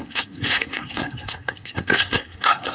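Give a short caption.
Pickleball paddles striking the hard plastic ball in a fast rally, along with the ball bouncing on the court.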